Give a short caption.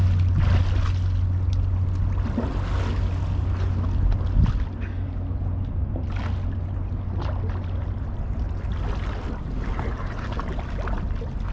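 Seawater splashing and lapping around a swimmer moving at the surface, with scattered short splashes over a steady low hum.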